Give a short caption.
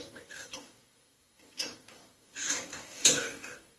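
Bandsaw blade being worked onto the wheels by hand.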